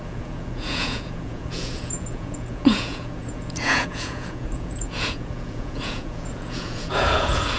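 A woman's agitated breathing: a series of short, sharp sniffs and gasps, one with a brief catch of the voice about two and a half seconds in. A duller, heavier sound comes about seven seconds in.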